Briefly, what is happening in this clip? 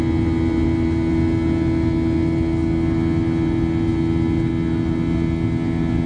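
Boeing 737-700's CFM56-7B turbofan engines running steadily at climb power, heard inside the passenger cabin beside the wing: an even roar with a low, steady hum of several held tones.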